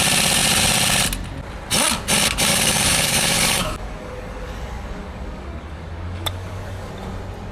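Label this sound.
impact wrench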